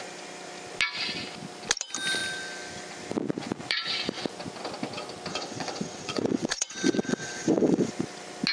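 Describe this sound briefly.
Western Airguns Rattler .357 PCP air rifle firing slugs at steel targets 300 yards out.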